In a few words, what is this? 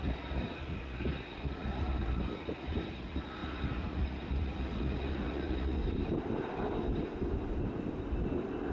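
jet engine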